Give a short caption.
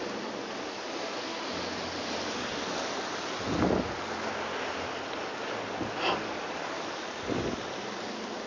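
Sea surf washing and breaking over shore rocks, with wind buffeting the microphone.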